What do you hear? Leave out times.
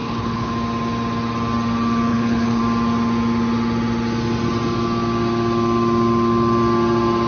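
Hydraulic power unit of a scrap metal baler running: the electric motor and hydraulic pump give a steady hum with several held pitches.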